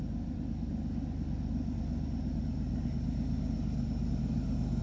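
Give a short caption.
Diesel locomotive-hauled train drawing close.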